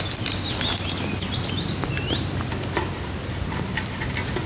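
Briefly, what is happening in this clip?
Small dry twigs snapping and crackling as they are broken by hand, in scattered light clicks.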